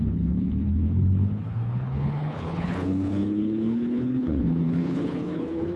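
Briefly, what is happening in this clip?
Porsche 991 GT2 RS twin-turbo flat-six accelerating hard in several passes, its pitch climbing through each gear and dropping sharply at the upshifts.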